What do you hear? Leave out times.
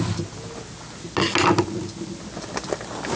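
Hands working tortilla dough on a floured wooden table.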